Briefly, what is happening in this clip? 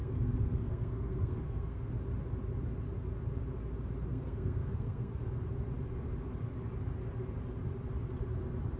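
Road and tyre noise of a car driving at steady speed, heard as an unbroken low rumble with a faint steady hum above it.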